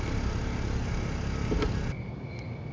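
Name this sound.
motorbike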